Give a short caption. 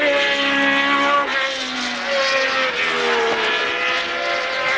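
Formula One cars running at racing speed on the circuit, several engine notes overlapping and sliding in pitch as the cars pass.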